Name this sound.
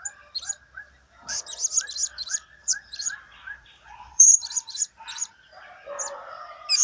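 parrot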